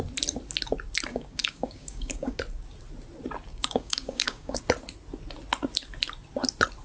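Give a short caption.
Close-miked wet mouth sounds: irregular smacks and clicks of lips and tongue around a spoon, mimicking eating.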